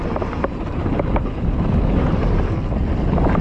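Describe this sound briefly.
Mountain bike riding down a dirt trail: wind buffets the microphone and the tyres roll over dirt and gravel, rising and falling with speed.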